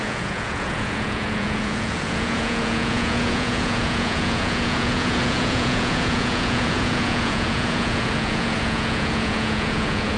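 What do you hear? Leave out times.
Electric motor and spinning propeller of a Max-Thrust Lightning 1500 RC glider, heard from a camera on board: a steady hum over rushing air.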